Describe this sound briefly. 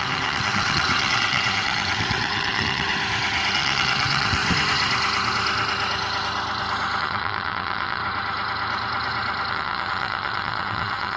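An engine running steadily at one constant speed, like a motor at idle.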